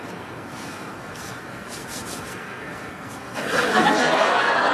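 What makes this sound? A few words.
audience laughter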